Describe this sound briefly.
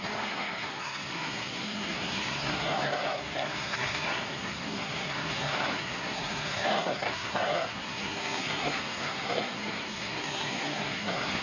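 High-pressure water jet from a self-service car-wash lance spraying a car's bodywork: a steady hiss of spray that swells and dips as the jet moves, with a steady low hum underneath.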